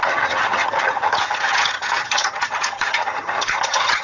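Thin clear plastic blister tray crinkling and crackling, with rapid irregular clicks and snaps, as an action figure and its weapons are pried and slid out of their moulded slots.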